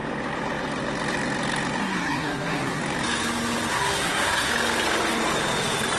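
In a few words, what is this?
diesel locomotive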